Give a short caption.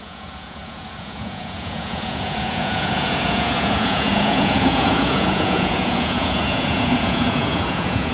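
Red S-Bahn electric multiple units passing on the line. First one is heard approaching, its rumble and rail noise swelling to a peak.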